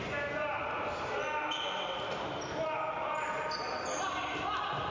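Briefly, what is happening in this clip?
Indoor futsal play: ball kicks and bounces, sneakers squeaking on the court floor, and players shouting, all echoing in a large sports hall.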